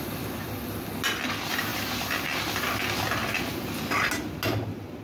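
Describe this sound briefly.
Ground onion, tomato and green chilli paste sizzling in hot oil in a steel kadai, a steady hiss that slowly dies down.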